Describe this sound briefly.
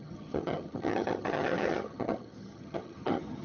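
Handling noise as a camcorder is moved around in a small room.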